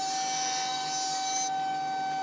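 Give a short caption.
Woodworking jointer running with a steady high whine, its spinning cutterhead planing a hardwood board. A hissing cutting noise rises over the whine with each pass of the board, in several passes.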